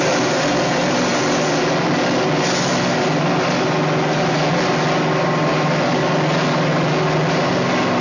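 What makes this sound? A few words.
race car engine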